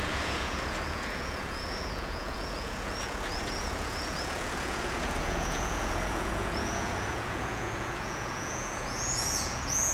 Perugia, Italia - traffic in a corner
traffic
[XY: smk-h8k -> fr2le]
Perugia, Italy, 21 May 2014